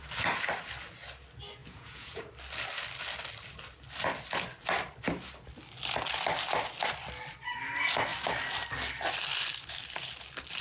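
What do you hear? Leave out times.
Kitchen knife chopping cabbage on a wooden cutting board: runs of quick, sharp strikes with pauses between. A rooster crows in the background.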